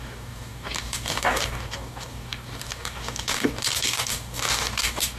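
Plastic candy packaging crinkling as it is handled and opened, in two spells of crackling, the second, about three and a half seconds in, the louder.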